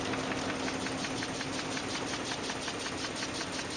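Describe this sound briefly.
Envelope folding and gluing machine running at production speed: a steady mechanical clatter with a fast, even beat.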